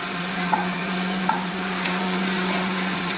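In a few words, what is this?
motor hum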